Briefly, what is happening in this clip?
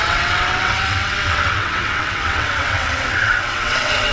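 Rotax Max 125cc two-stroke kart engine at racing speed.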